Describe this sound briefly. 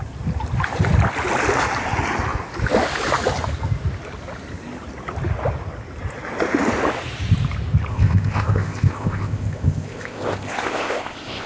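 Wind gusting across the phone's microphone in uneven rumbling bursts, over small sea waves washing at the shoreline.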